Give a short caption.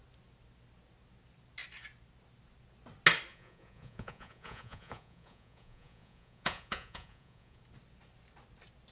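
Eggs being cracked one by one against a stainless steel bowl: a series of sharp taps and cracks as the shells break and are pulled apart.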